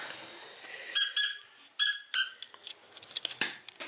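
Four short, high chirping squeaks in two close pairs, each dipping slightly in pitch, followed by a few light clicks and taps.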